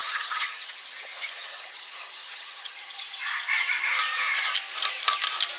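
Bird chirping outdoors: a quick run of short, high rising chirps at the start and another call a little after the middle. Near the end come sharp clicks and scrapes as a snakehead fish is cut and scaled on an upright bonti blade.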